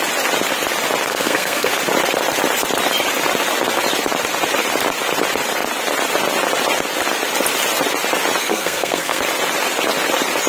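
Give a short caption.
Heavy rain falling steadily, a dense hiss with many sharp close drop hits on nearby surfaces.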